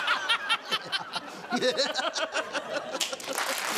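Hearty laughter from several people at once, cutting off suddenly near the end.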